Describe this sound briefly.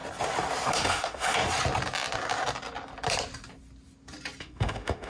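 Clear plastic blister tray of a trading-card collection box being handled, crinkling and flexing with sharp clicks in several bouts.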